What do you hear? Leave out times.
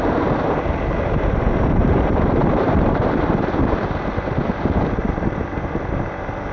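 Wind rushing and buffeting over the microphone of a moving 50cc Arora moped, with the engine running underneath.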